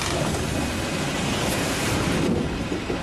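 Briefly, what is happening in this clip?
Wright StreetLite DF single-deck bus running at idle at a stop with its doors open, a steady low hum.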